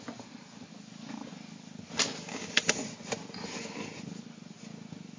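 An eight-week-old kitten purring faintly and steadily, with a few sharp clicks a little past the middle.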